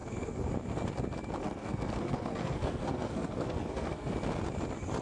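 Steady rush of wind on a bus's roof-mounted microphone over the drone of the bus moving along the road.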